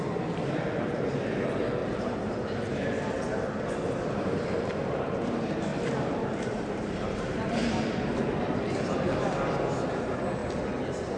chatter before the concert, Rotermann Hall Tallinn
pre-concert talk in the large Rotermann grain hall
Tallinn, Estonia, 10 July 2011, 21:00